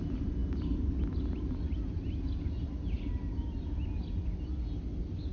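A steady low rumble from the sky, with small birds chirping over it.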